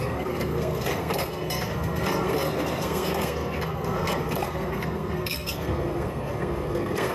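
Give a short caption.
Mechanical power press running with a steady hum, over many sharp metallic clanks and clinks as old steel leaf springs are handled and cut in its die.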